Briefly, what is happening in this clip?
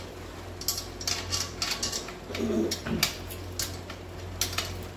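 Spanner tightening a nut and bolt on a weighing-machine frame: irregular metallic clinks and clicks of the wrench against the nut and metal, over a steady low hum.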